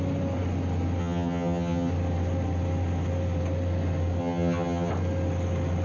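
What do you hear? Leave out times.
A heavy machine's diesel engine running steadily at constant speed nearby.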